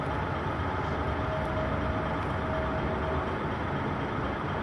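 Radio-controlled model dump truck driving: a faint, steady whine from its electric drive comes and goes over an even background hiss.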